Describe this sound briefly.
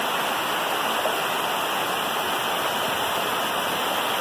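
Muddy flash-flood water rushing through a street under heavy rain: a loud, steady wash of noise.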